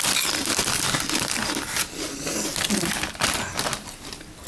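Plastic crisp packet crinkling as it is handled, loudest in the first second and then in scattered crackles.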